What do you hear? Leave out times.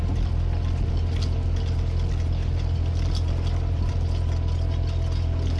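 Steady, loud drone of a squid-jigging boat's engine and deck machinery.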